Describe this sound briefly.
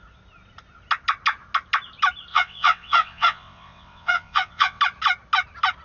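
Wild turkey yelping.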